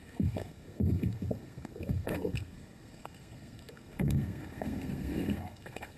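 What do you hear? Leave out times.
Paddling sounds from a plastic kayak: irregular water splashes and dull knocks against the hull.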